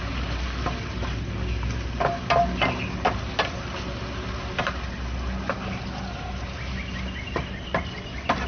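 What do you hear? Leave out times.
Greens and pork stir-frying in a nonstick frying pan: a steady sizzle, broken by sharp knocks of a spatula against the pan, a dozen or so scattered through.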